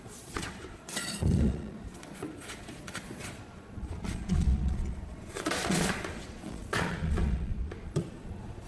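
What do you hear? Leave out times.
Handling noise from assembling a collapsible fabric lampshade: scattered clicks and knocks as its metal wire ribs are fitted into the rims, with rustling of the shade's fabric as it is turned.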